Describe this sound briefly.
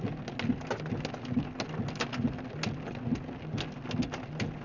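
Hail and heavy rain pelting a car's roof and windows, heard from inside the cabin: a steady drumming with many sharp, irregular knocks from large hailstones.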